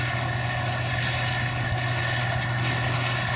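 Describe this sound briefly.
Steady whine of a multirotor camera drone's propellers over the running CASE IH 2166 Axial-Flow combine harvesting corn. The sound grows gradually louder as the combine comes closer.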